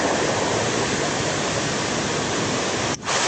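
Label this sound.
spillway water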